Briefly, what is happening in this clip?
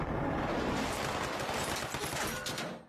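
Automatic rifle gunfire in a film shootout.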